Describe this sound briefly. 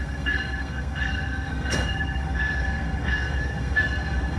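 Amtrak ACS-64 electric locomotive rolling slowly past, its bell ringing in steady, even strokes.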